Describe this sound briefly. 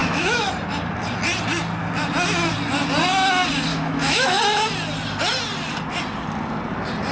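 Kyosho MP10 1/8-scale nitro buggy's engine revving up and easing off again and again as it laps a dirt track.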